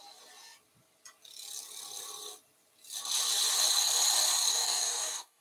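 Turning tool cutting into a small wooden spindle spinning on a lathe, shaping it down to a point. The cut comes in three passes, growing louder, and the last and longest lasts about two seconds.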